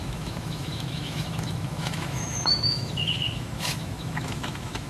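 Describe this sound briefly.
Scattered light knocks and clacks of wooden poles being handled and laid at a pen gate.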